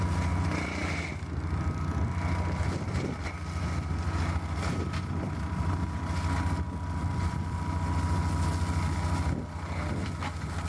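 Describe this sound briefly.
Compact tractor engine running steadily under load, driving a front-mounted flail mower with a steady whine, and irregular cracking as the flails shred dry reeds and scrub.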